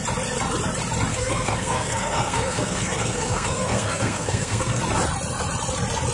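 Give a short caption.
Yamaha 40 hp outboard motor running steadily after being rebuilt with new piston rings.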